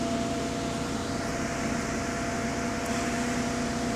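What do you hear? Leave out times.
Double-decker bus under way, heard inside the passenger saloon: steady engine and road noise with a couple of steady whining tones from the drivetrain.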